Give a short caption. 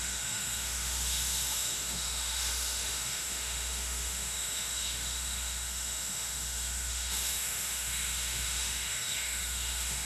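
Norfolk & Western 475, a 4-8-0 steam locomotive, working slowly under power.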